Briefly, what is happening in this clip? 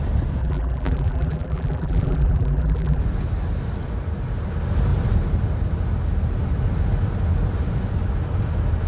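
Steady low rumble of a car's engine and tyres on the road, heard from inside the cabin while cruising on a motorway.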